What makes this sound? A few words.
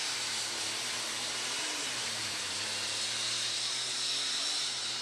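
tractor engine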